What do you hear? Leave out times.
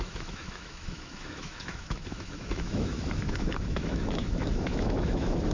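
Mountain bike ridden down a dirt forest singletrack: tyres on the ground, rattles and knocks from the bike, and wind rushing over the handlebar camera's microphone.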